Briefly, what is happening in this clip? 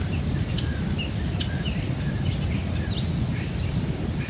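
Wild birds chirping in scattered short, high notes over a steady low rumble.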